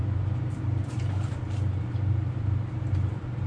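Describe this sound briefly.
Steady low mechanical hum with a slow, even pulsing, like a fan or motor running in a small room.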